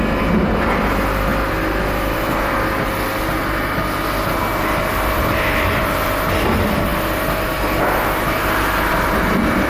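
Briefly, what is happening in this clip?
Machine-shop noise from CNC lathes running in a robot-fed machining cell.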